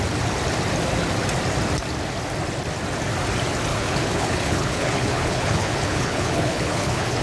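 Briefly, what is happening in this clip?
Water from a row of spray pipes streaming and splashing steadily into a live seafood display tank.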